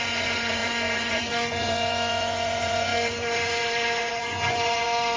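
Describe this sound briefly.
CNC router spindle running with an end mill carving letters into plywood: a steady whine of several held tones over the rasp of the bit cutting wood, which swells and eases as the tool moves through the cut.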